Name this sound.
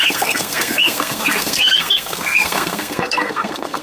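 duck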